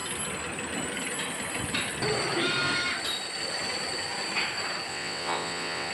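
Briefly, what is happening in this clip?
Machine-shop noise from running machinery: steady high-pitched whines with occasional light metallic clanks.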